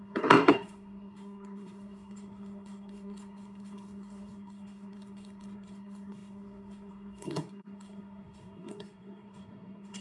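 A ceramic oven dish set down on a stone worktop with a loud knock, then a block of Parmesan grated on a hand grater into the dish, with faint scraping ticks and a second, lighter knock about three-quarters of the way through. A steady low hum runs underneath.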